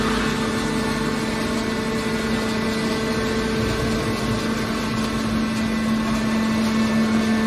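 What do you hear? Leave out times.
Hydraulic scrap metal baler's electric motor and hydraulic pump unit running steadily: a constant hum with a few steady tones.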